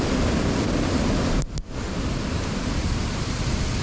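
Storm wind blowing across the microphone: a steady rushing noise heavy in the low end. Two sharp clicks come about one and a half seconds in.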